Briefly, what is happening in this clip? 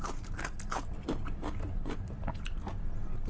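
Close-miked chewing and crunching of food, a dense stream of quick wet mouth clicks.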